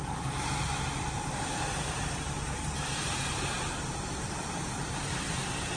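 Steady drone of a boat's engine, with a continuous hiss of wind and water over it.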